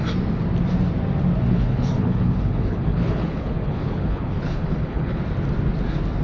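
Steady low hum and rumble of a concrete parking garage, with a few faint ticks.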